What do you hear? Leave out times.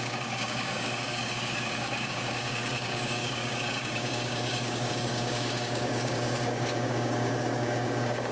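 Homemade wood lathe running with a steady motor hum while a cutting tool shaves the inside of a spinning green-wood bowl, a rough scraping and shaving noise. The cutting noise swells and eases as the tool is worked across the bowl.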